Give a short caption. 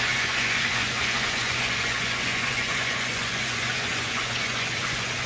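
Whole maya-maya (red snapper) frying in hot oil in a nonstick pan.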